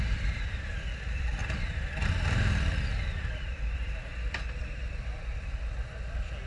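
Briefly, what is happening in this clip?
Harley-Davidson LiveWire electric motorcycles riding past, their high motor whine falling in pitch with each pass, several times over a steady low rumble and wind noise.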